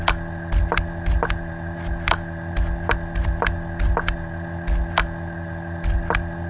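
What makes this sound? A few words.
computer clicks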